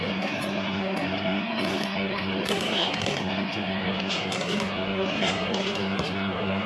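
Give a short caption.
A small knife cutting into the core of a raw cabbage head, giving scattered short crunches and squeaks of the leaves, over a steady low electrical hum.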